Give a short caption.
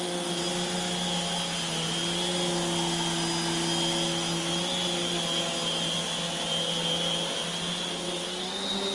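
Prolux X8 Elite backpack vacuum running with its EBK360 power nozzle on carpet: a steady motor hum with a high whine, the pitch wavering slightly now and then.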